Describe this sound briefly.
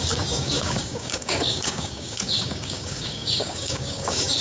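Close-miked chewing and wet mouth smacks of someone eating fried rice and chicken curry by hand, with many small clicks.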